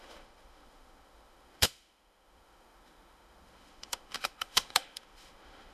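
Airsoft gunfire: one sharp snap about two seconds in, then a quick, irregular string of about seven snaps between four and five seconds in.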